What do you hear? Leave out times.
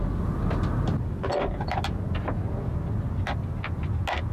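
Small metal parts from a disassembled egg beater hand drill dropped one by one into a plastic container: about a dozen irregular, short clinks.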